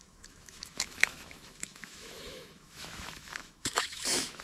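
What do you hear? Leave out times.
Irregular handling noise on a fishing boat: scuffs, rustles and sharp small knocks.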